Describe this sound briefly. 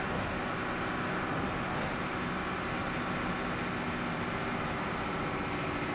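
Mercedes-Benz OF-1417 bus's OM-904 LA four-cylinder turbodiesel running at a steady pitch.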